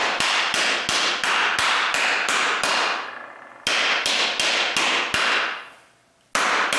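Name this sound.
hammer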